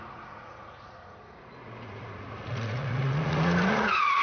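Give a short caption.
BMW M135i's turbocharged straight-six with a straight-piped exhaust, revving hard as the car drifts.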